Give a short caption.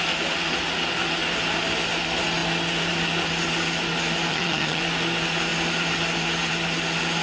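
Electric blender motor running steadily at full speed, blending frozen piña coladas.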